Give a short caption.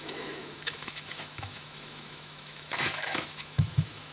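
Scattered sharp clicks and taps of a metal pry tool against the aluminium back cover of a Huawei Ascend Mate 7 smartphone as the cover is prised off.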